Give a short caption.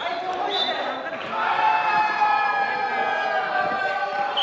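Spectators calling and shouting.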